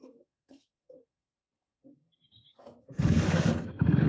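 A few short, faint rubbing strokes of a duster wiping a whiteboard. About three seconds in, a sudden loud, rough noise with a low pulsing drone starts and carries on.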